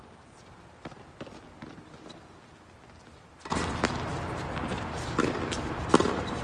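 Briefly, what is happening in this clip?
Tennis balls struck by rackets and bouncing on a hard court during a doubles rally: scattered sharp pops and knocks. Two stretches of low rumbling noise cut in and out abruptly.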